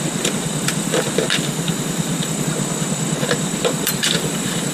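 Scattered light clicks and knocks of a D.I.D 428 X-ring motorcycle chain being handled on the sprocket and chain guide, about seven in all, the sharpest pair about four seconds in, over a faint steady hiss.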